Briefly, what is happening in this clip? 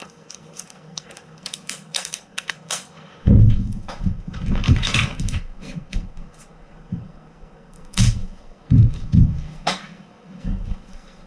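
Handling sounds of a fishing reel's spool and tools on a workbench. A run of quick, light clicks and taps comes first.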